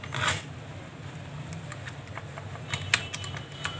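Small clicks and scrapes of a screwdriver turning screws out of the plastic handle of a handheld metal detector, with a short scraping rustle about half a second in and a few sharp ticks around three seconds and near the end.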